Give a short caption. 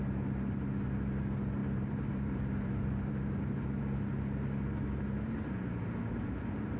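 Steady engine and road drone heard from inside a car cruising at highway speed.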